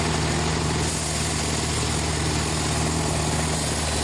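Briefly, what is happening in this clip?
Band sawmill machinery running steadily without cutting, a loud, even motor hum.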